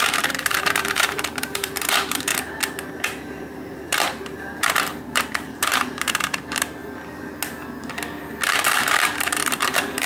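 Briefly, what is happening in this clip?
Plastic 3x3 Rubik's cube being twisted by hand: layers clicking and clacking as they turn, in quick runs of clicks with short pauses between them.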